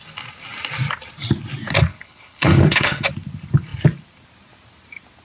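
Long kitchen knife cutting through a raw, sprouted seed potato and knocking against a plastic cutting board: a series of thuds and clicks, the loudest around the middle.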